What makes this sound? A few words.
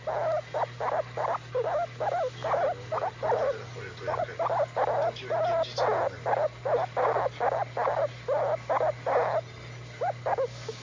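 guinea pig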